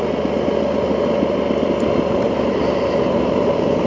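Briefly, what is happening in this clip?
Yamaha XT1200Z Super Tenere's parallel-twin engine running at a steady cruise, mixed with wind rush, heard from a mic inside the rider's helmet.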